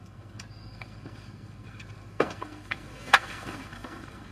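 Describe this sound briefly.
Car engine idling steadily, heard from inside the cabin, with scattered clicks and a few sharp knocks.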